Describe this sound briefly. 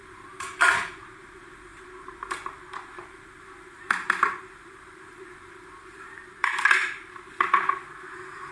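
A spatula and a plate knocking and scraping against a metal cooking pot as cabbage is pushed in and stirred: about half a dozen short clatters over a steady low hum.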